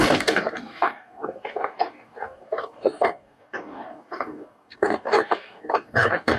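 Irregular clicks, taps and knocks of metal and plastic parts being handled as the brake on a Whirlpool top-load washing machine's gearbox is fitted and locked into place.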